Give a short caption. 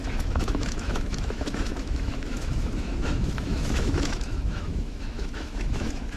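Giant Trance 29 full-suspension mountain bike ridden fast over dirt singletrack: the tyres rumble over the trail and wind buffets the action camera's microphone. Frequent sharp clicks and rattles come through throughout.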